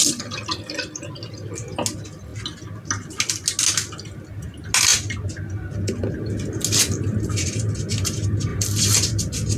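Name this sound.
water tap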